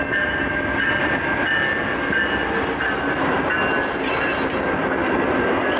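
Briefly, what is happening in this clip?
VIA Rail diesel-hauled passenger train approaching and passing close by, its noise building to a loud rush as the cars go past.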